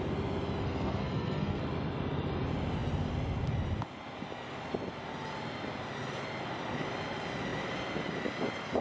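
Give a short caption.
Large diesel engines running steadily near a shed-hauling trailer: the truck's diesel and the trailer's hydraulic generator.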